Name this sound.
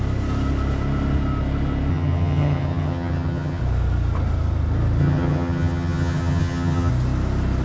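ATV engine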